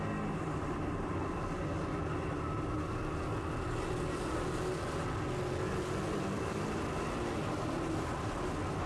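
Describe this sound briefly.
Motor-vehicle engine noise running steadily with no break, a dense engine drone whose pitch rises and falls slightly now and then.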